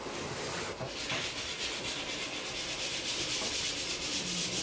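A steady hiss, with a couple of faint knocks about a second in.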